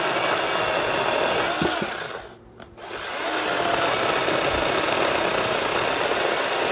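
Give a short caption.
Battery-powered 8-inch OLMLMO mini chainsaw running and cutting through a green apple branch, in four runs that each stop briefly between cuts.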